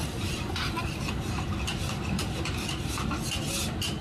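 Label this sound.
spatula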